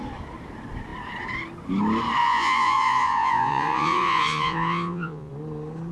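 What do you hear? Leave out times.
Hyundai Genesis Coupe engine revving up and down as it is driven hard.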